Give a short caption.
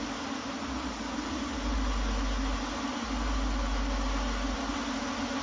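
Steady hum of a swarm of light-show quadcopter drones, with hiss.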